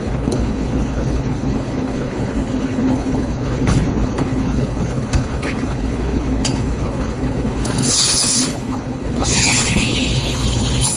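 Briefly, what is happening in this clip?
Rancilio Classe espresso machine humming steadily while a shot extracts, with a few light clicks and knocks.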